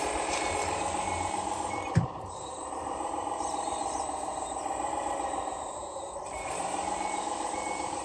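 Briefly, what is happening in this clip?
RC 1:14-scale Caterpillar 980L wheel loader running steadily as it drives and works its bucket in gravel, a pitched mechanical whine that dips and shifts a few times.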